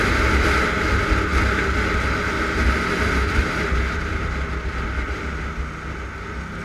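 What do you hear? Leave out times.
ATV engine running at cruising speed on pavement, with tyre and wind noise.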